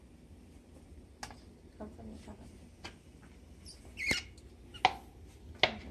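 A spatula stirring wet fruit fly media in a plastic container: scattered knocks and scrapes against the container's sides, with short squeaks. The loudest knock comes a little past halfway.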